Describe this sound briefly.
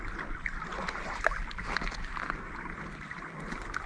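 Shallow creek water running over a gravel riffle: a steady burbling rush.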